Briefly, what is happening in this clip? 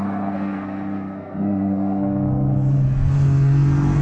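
Jaguar S-Type X200 rally car's engine accelerating hard, its pitch climbing through each gear and dropping sharply at every upshift, as the car passes and pulls away. Several passes are edited back to back.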